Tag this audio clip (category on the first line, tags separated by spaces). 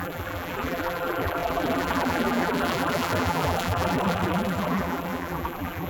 Sound effects > Vehicles
vehicle transportation